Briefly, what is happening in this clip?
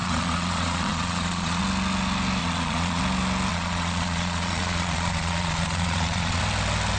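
Oliver 2255 pulling tractor's Caterpillar 3208 V8 diesel running hard under load while it drags a weight-transfer sled down the track, holding a steady pitch.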